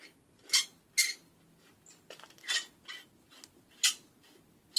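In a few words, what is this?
rebar coupler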